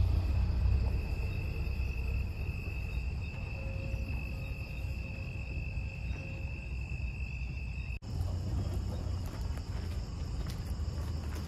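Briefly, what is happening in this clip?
Crickets and other night insects trilling steadily; one high, even trill carries through most of it. Underneath is a low rumble.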